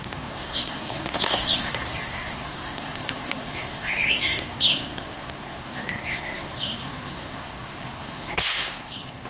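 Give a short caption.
Forest birds calling throughout, short chirps and whistles with scattered sharp clicks.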